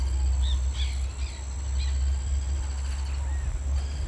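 Outdoor field ambience: a steady low rumble of wind on the phone microphone, with a thin steady high whine and a few short, faint bird chirps in the first couple of seconds.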